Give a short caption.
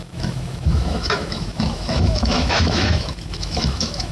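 Small parts of a pneumatic nail gun clicking, tapping and scraping as it is reassembled by hand after cleaning. The handling noise comes in irregular bursts.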